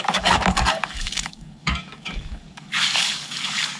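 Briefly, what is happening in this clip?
Hand-cranked ice auger drilling through thin clear lake ice.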